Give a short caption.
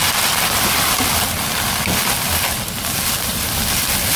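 Spinach sizzling in hot oil in a nonstick wok, with now and then a sharp knock of a wooden spatula on the pan as it is stirred.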